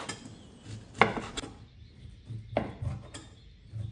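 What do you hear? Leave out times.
Chef's knife dicing cooked ham slices on a wooden cutting board: irregular sharp knocks of the blade striking the board, with short pauses between runs of cuts.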